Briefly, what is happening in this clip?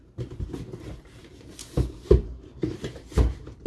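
Cardboard toy box being handled and worked open by hand: irregular taps, knocks and scrapes of the card.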